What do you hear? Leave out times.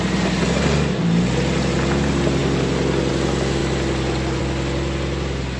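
Rock-crawling buggy's engine revving up and down as it climbs over a rock ledge.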